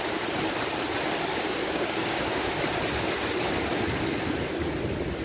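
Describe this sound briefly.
Steady rushing and splashing of fountain jets falling into a pool, mixed with wind.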